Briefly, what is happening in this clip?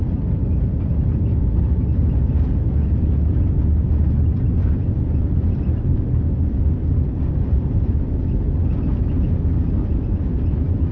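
Steady low rumble of a Boeing 777-300ER's GE90-115B engines and airframe, heard inside the cabin.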